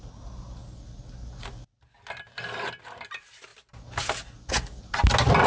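A paper trimmer's blade drawn along its track, cutting a thin strip off a sheet of cardstock: a short scratchy rub about halfway through. A few clicks follow, then a louder rustle and a thump of paper sheets being handled near the end.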